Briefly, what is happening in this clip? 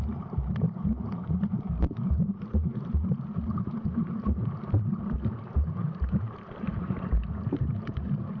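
Muffled water noise on an underwater camera's microphone: a dense, low rumble and sloshing of water moving over the camera.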